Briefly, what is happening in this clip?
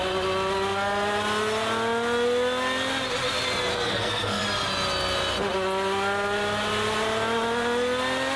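Lamborghini Murciélago 670 R-SV GT1's 6.5-litre V12 heard from inside the cockpit at full throttle.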